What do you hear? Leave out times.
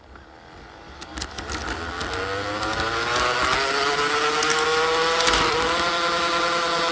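Garden-scale model locomotive's electric motor and gear drive whining as it accelerates.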